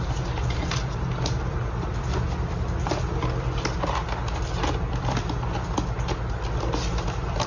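Sun conures' claws and beaks tapping and scratching on a plastic basket and its grid liner as the birds shift about: irregular light clicks, over a steady low hum.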